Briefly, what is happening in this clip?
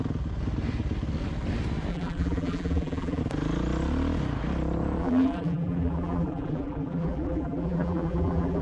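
A 450 dirt bike's engine running steadily.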